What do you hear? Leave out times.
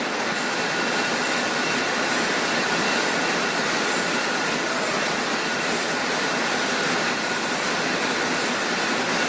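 Wire drawing machinery running: a loud, steady mechanical din with a steady high whine through it.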